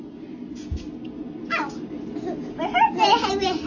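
A young child babbling and squealing without words, high-pitched and loudest in the last second, with a single knock about a second in.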